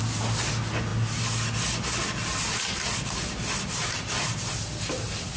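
A beeswax tack cloth rubbed in strokes over the smooth, polyurethane-finished wooden table top, wiping off the last dust before the final coat. One sharp click about two and a half seconds in.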